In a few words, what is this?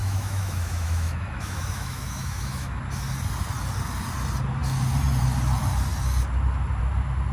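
spray paint can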